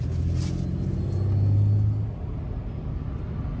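Pickup truck engine and road noise heard from inside the cab while driving: a low drone that grows louder for about two seconds as the truck pulls away, then drops off.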